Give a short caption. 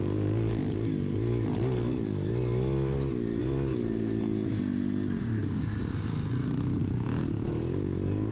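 SSR pit bike's small single-cylinder four-stroke engine ridden hard, its pitch repeatedly rising and falling with throttle and gear changes, with chassis clatter over the bumps.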